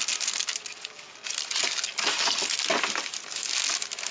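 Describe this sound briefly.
Foil-wrapped chocolate squares on ribbons crinkling and rustling as they are handled, with irregular small clicks as the blocks knock together.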